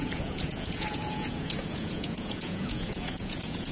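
Open-air ambience: a steady high-pitched hiss with irregular sharp ticks, several a second.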